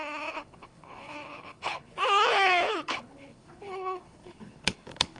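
Newborn baby crying in short, wavering wails, the loudest and longest about two seconds in. Near the end come two sharp clicks in quick succession.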